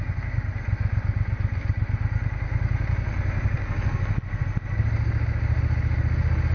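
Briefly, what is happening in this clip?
Motorcycle engine running at road speed during a ride, under a heavy, steady low rumble of wind on the microphone. The engine pitch wavers slightly, and the loudness dips briefly now and then.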